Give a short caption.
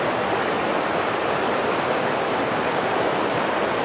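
Steady, even rushing noise with no rhythm, strokes or tones.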